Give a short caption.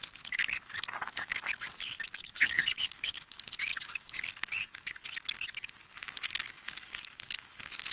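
Dry crackling and rustling of ginger rhizomes being packed by hand into woven sacks. The sound is thin and irregular.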